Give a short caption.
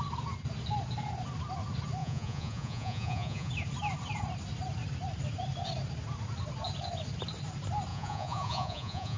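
Birds chirping in the surrounding foliage.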